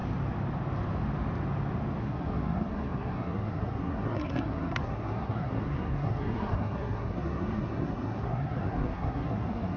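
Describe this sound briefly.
Steady low rumble of distant city traffic, with a few faint clicks.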